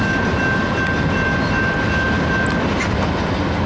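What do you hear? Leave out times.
Union Pacific freight train of tank cars rolling past at close range, its wheels clattering on the rails.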